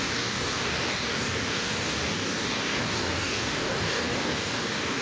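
Steady, even rushing noise of aquarium water circulation.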